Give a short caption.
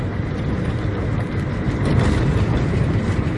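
Car driving, heard from inside the cabin: steady engine and road noise.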